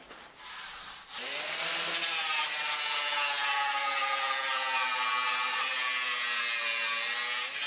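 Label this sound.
angle grinder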